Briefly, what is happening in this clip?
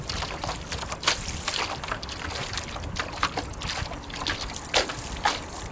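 Water slapping and splashing against the hull of a small sailboat under way, in many short irregular slaps.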